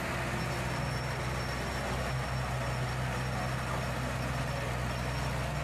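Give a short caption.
Heavy diesel earthmoving machinery running at work, a steady engine drone.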